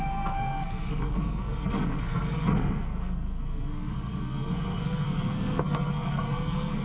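Garbage truck running, heard from inside its hopper: a steady low engine and hydraulic rumble, with several sharp knocks of trash and metal and a faint whine rising in the middle.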